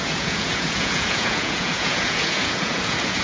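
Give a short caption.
Water spray in a Hanna-Sherman car wash tunnel hitting a car and the bay around it: a steady, rain-like hiss.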